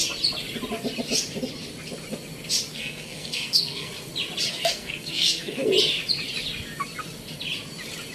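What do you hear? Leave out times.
Chickens clucking now and then, over a steady scatter of short, high chirps from small birds.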